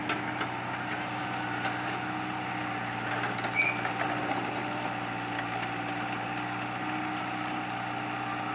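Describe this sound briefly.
Diesel engine of a Kobelco SK03 excavator running steadily as the machine tracks down off a trailer's ramps and away.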